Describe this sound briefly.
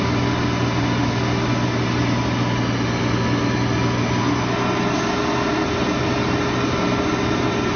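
Versa Bagger ID 912 silage bagger running steadily as it packs chopped corn silage into a silage bag, a dense machine drone with steady tones over a hiss.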